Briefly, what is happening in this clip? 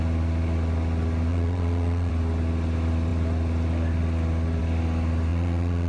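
Single-engine Cessna's piston engine and propeller droning, heard inside the cabin in flight. The drone stays steady in pitch and level throughout.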